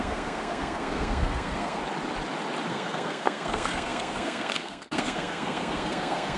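Shallow river running over cobbles, a steady rush of flowing water. The sound cuts out for a moment about four and a half seconds in.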